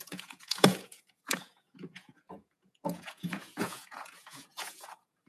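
Irregular rustling, clicks and light knocks of papers and objects being handled as people pack up after a meeting, with a faint voice near the end.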